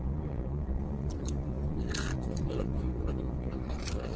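A person chewing food with soft mouth sounds and a few faint clicks and rustles, over a steady low hum.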